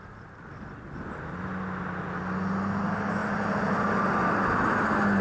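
Pickup truck driving past: engine and tyre noise growing steadily louder for several seconds, loudest just before it passes, then dropping off suddenly near the end.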